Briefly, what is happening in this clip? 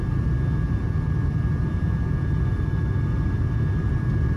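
Steady low rumble of a Boeing 757-200's jet engines and rushing air heard inside the passenger cabin, with a faint steady whine on top.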